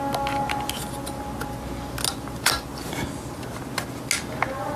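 Plastic attachment comb being snapped onto and worked on the blade of a Moser 1400 hair clipper, which is switched off: a few sharp plastic clicks, two of them louder, about two and a half and four seconds in.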